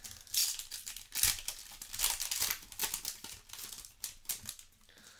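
Foil trading-card pack crinkling and tearing open in the hands, a run of rustles and sharp crackles that fades toward the end.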